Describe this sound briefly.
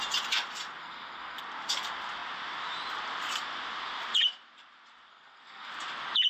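Budgerigars in an outdoor aviary: a few short chirps over a steady rushing background.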